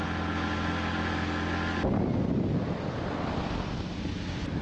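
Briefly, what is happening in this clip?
Honda CB150 motorcycle engine running at a steady cruising pace on the road, with wind buffeting the on-board microphone. The engine note and wind change abruptly a few times between shots.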